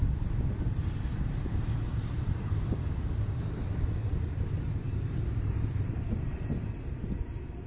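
Double-stack container cars of a freight train rolling past on the rails: a steady low rumble with a few faint clicks.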